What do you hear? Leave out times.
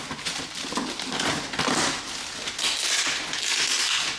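Cardboard shipping box being opened by hand: flaps folded back and plastic wrap and packaging rustling and crinkling in a string of loud, irregular rustles and scrapes.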